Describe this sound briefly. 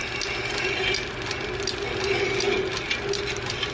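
Metal lathe running while a hacksaw blade is held against the spinning steel drill shank to cut it off.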